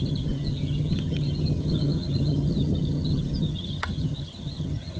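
Wind buffeting the microphone in a steady low rumble, with faint bird chirps above it. A single sharp click near the end is a putter striking a golf ball.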